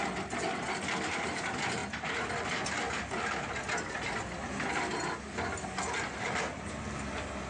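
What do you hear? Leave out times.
Excavator-mounted hydraulic rock breaker hammering rock.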